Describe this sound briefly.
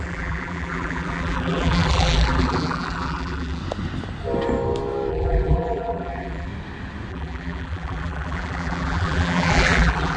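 Train horn sounding in held blasts.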